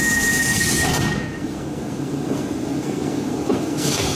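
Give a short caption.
Stockholm metro C14 car standing at a platform over a steady hum.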